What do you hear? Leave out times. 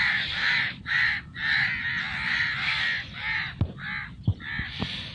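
A flock of birds calling noisily over a low wind rumble.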